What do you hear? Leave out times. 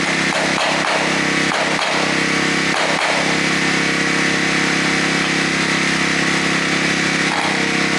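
A small engine running steadily at one speed, an even hum.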